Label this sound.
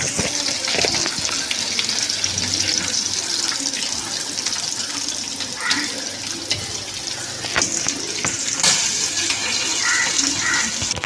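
frying chicken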